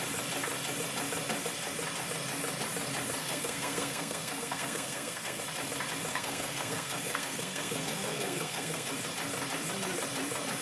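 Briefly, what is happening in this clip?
Industrial sewing machine running steadily at speed, its needle stitching a spiral through layered cotton cloth for a buffing wheel, with a steady hiss over the fast mechanical chatter.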